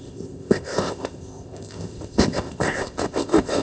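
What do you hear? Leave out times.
Kitchen knife cutting boiled meat into chunks on a plastic cutting board: irregular knocks of the blade on the board, mixed with short scrapes.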